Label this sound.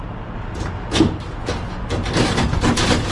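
metal panel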